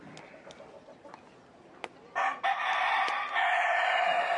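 A rooster crowing once: one long crow of about two and a half seconds, starting about halfway in and running in three joined parts.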